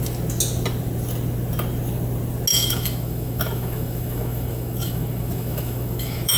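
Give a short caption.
Metal spoon stirring dry spice rub in a small glass bowl.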